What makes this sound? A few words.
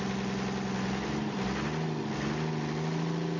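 diesel engine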